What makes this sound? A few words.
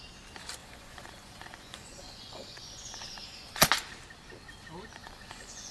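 airsoft rifle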